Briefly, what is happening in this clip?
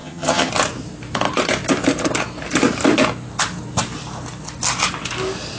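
Plastic magnetic building tiles clicking and clacking as they are handled, snapped together and taken from a stack: a run of irregular sharp clicks.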